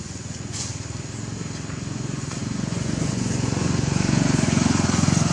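A small engine running with a fast, even pulse, growing steadily louder.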